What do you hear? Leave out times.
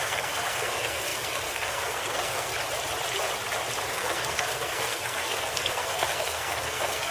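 Steady sound of running water, like a flowing stream, even and unchanging throughout.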